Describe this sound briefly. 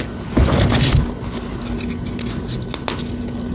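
Blocks of dyed gym chalk being squeezed and broken by bare hands: irregular crunching and crumbling, with sharp snaps as pieces crack apart.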